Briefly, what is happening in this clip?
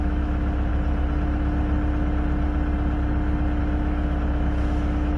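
Heavy diesel engine of paving machinery running steadily at a constant speed: a low rumble with a steady hum that does not change.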